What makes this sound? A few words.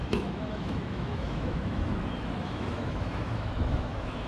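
ladle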